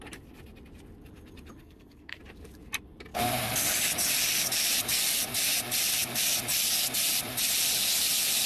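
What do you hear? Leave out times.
Wood lathe spinning a foam-backed sanding disc in a drill chuck.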